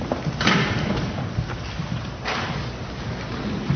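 Footsteps and shuffling of several people walking on a church floor, with small knocks and two louder scuffs, one under a second in and one about two and a half seconds in.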